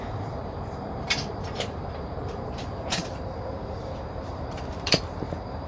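A few sharp clicks and knocks of tools and hardware being handled in a car's engine bay during an engine swap, the loudest about four and a half seconds in, over a steady low hum.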